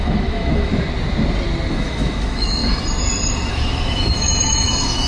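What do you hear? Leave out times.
London Underground District Line S7 Stock train running into the platform and braking to a stop.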